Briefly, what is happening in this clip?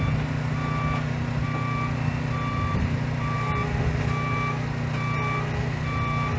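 Repeating backup alarm beeping steadily over the low, steady running of a heavy-haul truck's diesel engine as it moves a long trailer.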